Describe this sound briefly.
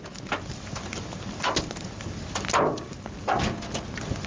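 Hailstones striking near the microphone.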